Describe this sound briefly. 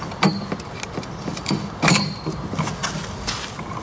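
Irregular mechanical clicks and clunks from a Bola bowling machine's parts being handled, coming in quick clusters for most of the stretch.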